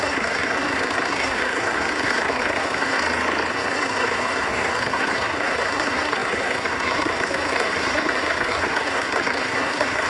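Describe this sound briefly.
Truck-mounted borewell drilling rig drilling steadily: its engine runs under load while compressed air blows rock dust out of the bore, a loud, unbroken machine din.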